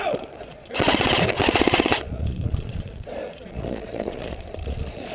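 Airsoft rifle firing one rapid full-auto burst, about a second in, lasting just over a second, with evenly spaced shots.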